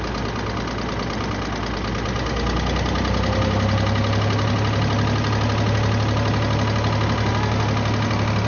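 The engine of a boat's powered capstan winch runs steadily as rope is hauled around the drum. It gets louder about two and a half to three and a half seconds in and holds at that level.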